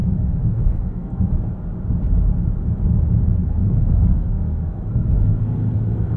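The 2018 Land Rover Discovery's turbodiesel V6 pulling under power, heard from inside the cabin as a steady low drone mixed with road noise, with a brief dip in loudness about a second in.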